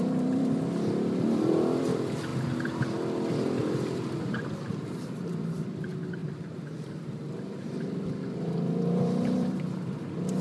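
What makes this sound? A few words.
car engine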